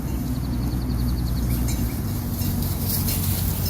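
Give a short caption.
Wind rumbling on the microphone, with faint rustling and clicks in dry grass.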